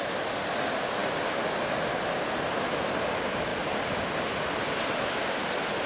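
Steady rush of 3 to 4 foot surf breaking, an even wash of noise with no single wave crash standing out.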